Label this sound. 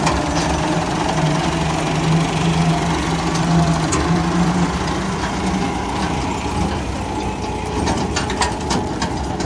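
tractor engine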